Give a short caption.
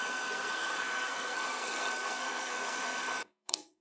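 Heat gun blowing steadily with a constant high whine, shrinking a heat-shrink sleeve onto a tool grip.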